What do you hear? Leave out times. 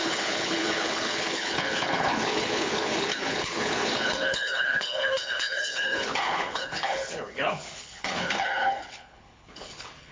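Horizontal bandsaw, tilted upright, running and cutting around a thin-walled metal tube: a steady blade hiss with metallic ringing and rattling as the tube is turned into the blade.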